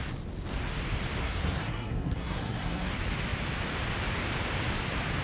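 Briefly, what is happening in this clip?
Steady rushing wind noise from airflow hitting a camera mounted outside the cockpit of a Schweizer SGS 1-34 sailplane in flight.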